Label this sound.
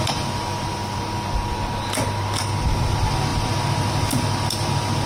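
oven knob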